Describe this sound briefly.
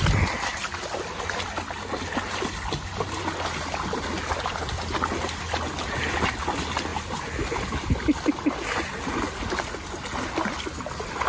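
A shallow creek trickling over rocks, with irregular splashing as several dogs wade through the water.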